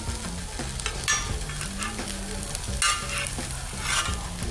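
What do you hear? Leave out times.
Metal spatulas scraping across a steel flat-top griddle and clinking as food is scooped into a stainless taco rack.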